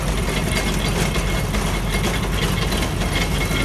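A motor or engine running steadily, a loud low drone that does not let up.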